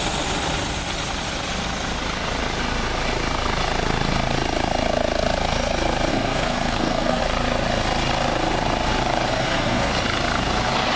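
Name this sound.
helicopter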